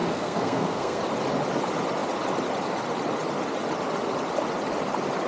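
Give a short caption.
A river flowing steadily: continuous, even water noise with no breaks.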